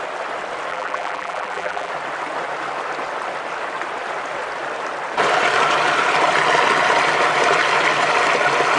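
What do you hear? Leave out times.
Shallow creek water running over rocks in a steady rush.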